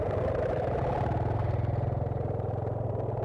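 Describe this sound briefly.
Sendaren kite hummers on large gapangan kites droning in the wind overhead.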